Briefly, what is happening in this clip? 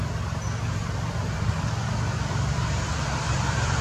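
Steady low rumble of outdoor background noise with a hiss above it, slowly growing louder.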